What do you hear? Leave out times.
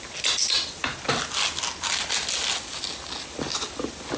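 A person biting and chewing jam-topped toast: faint rustling as the toast is handled.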